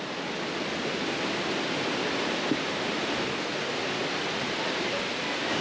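Waterfall rushing: a steady, even noise of falling water.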